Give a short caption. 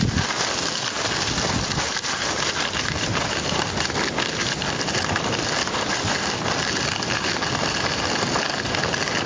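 Skis hissing and scraping over packed snow in a steady rush during a downhill run, with wind buffeting the microphone in occasional low thumps.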